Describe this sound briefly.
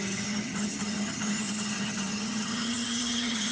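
Diesel engine of a Dodge pickup held at high revs under full load while pulling a weight-transfer sled.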